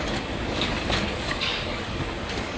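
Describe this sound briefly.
A passenger train rolls past, hauled by Class 20E electric locomotives.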